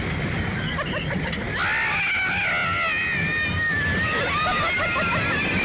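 Several riders screaming on a fairground ride: long, high, wavering screams that start about one and a half seconds in and overlap, over the steady rumble of the moving ride.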